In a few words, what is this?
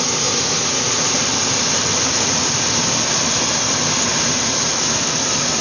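balloon burner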